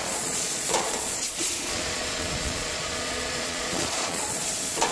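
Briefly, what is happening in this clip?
Plastic sheet thermoforming machine running steadily while forming polypropylene fast food tray lids.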